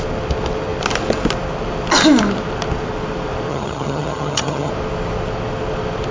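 A steady hum under a constant hiss, broken by a handful of sharp computer-mouse clicks. About two seconds in comes one short, loud burst of the narrator's voice, a sneeze- or cough-like sound.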